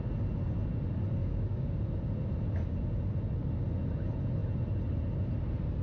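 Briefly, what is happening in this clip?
Airbus A320 cabin at takeoff thrust: the jet engines and rushing air make a steady, heavy rumble through the takeoff and climb-out.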